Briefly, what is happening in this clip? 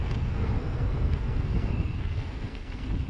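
Wind buffeting a GoPro's microphone and the rumble of mountain-bike tyres on a dirt flow trail during a fast descent, with a few sharp rattles from the bike.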